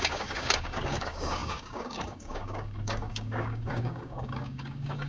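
Inside a moving vehicle: a steady engine and road drone that rises slightly in pitch a little over one and a half seconds in, with scattered taps of rain striking the car.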